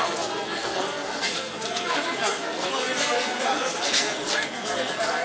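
Chatter of a market crowd: many voices talking over one another at a steady level, with no single voice clear.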